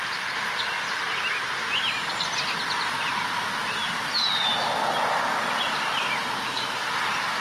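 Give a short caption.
Several songbirds chirping and calling.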